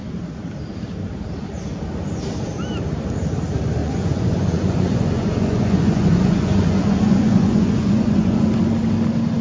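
A motor vehicle's engine droning as it passes, growing louder to a peak about two-thirds of the way through, then fading.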